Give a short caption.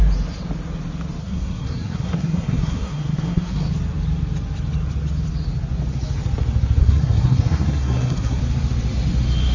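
Steady low rumble of a car's cabin on the move.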